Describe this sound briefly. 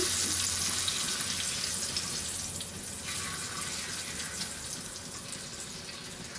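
Pork grease sizzling in a cast-iron skillet on a hearth.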